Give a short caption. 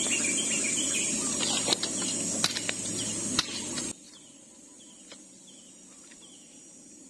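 Riverside ambience: a steady high insect buzz over running water.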